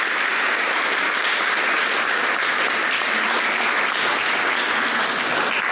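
Audience applauding, many hands clapping steadily and fading near the end.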